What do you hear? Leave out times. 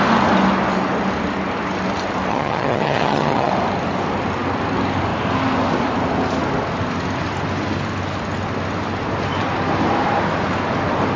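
Outdoor street ambience: a steady rush of traffic that swells and fades a few times.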